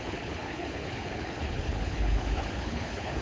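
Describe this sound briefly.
Ocean surf washing onto a sandy beach, a steady rushing noise.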